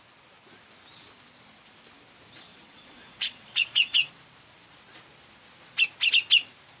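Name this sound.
bulbul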